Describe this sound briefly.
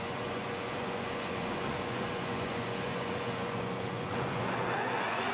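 American Tool Works heavy-duty engine lathe with its 15 hp main drive running steadily while the spindle is stopped for a speed change.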